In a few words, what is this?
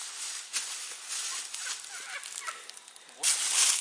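leaves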